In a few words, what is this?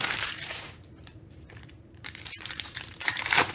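card pack wrapper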